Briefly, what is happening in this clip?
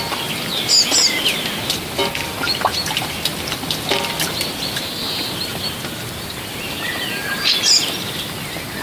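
Songbirds chirping and calling over a faint steady outdoor background, with a few louder, sharp high calls standing out now and then.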